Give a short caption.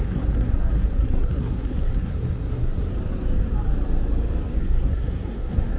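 City street traffic: a steady low rumble of passing cars.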